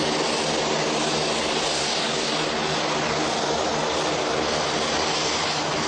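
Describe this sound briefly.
Aircraft engines running steadily: a constant hiss over an even, low hum.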